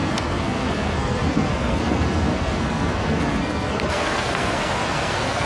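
Steady outdoor rushing noise with no distinct events, such as wind over the microphone or distant running water.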